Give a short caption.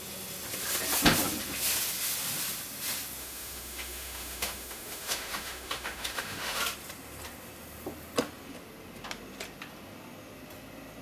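Irregular clinks and knocks of kitchen handling around a nonstick frying pan on a gas stove grate: bottles, utensils and the pan being set down and moved.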